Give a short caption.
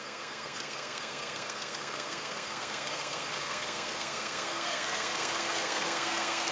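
Iseki rice combine harvester running under load as it cuts standing rice: a steady engine and machinery drone with a constant hum.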